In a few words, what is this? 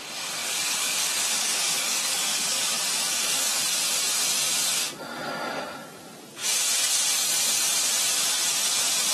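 blowing through straw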